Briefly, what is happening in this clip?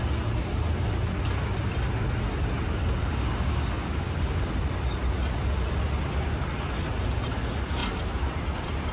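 Steady low rumble of traffic and construction-site machinery.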